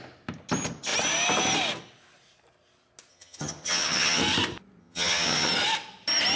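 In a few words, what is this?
cordless driver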